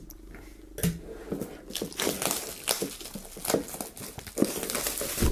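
Plastic shrink-wrap film being slit and peeled off a cardboard box, with many short crinkles and crackles that grow denser from about one and a half seconds in.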